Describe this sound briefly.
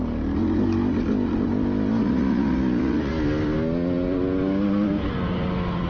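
KTM two-stroke dirt bike engine heard from the rider's position, revving up and down with throttle and gear changes, its pitch rising and falling repeatedly.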